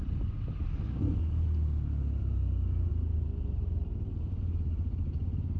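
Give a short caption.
2021 Sinnis Terrain 125 motorcycle engine running steadily while riding, a loud continuous low rumble.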